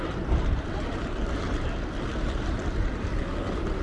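Steady outdoor rumble of traffic at a taxi rank, with wind buffeting the microphone in an uneven low rumble.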